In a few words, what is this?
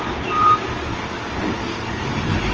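garbage truck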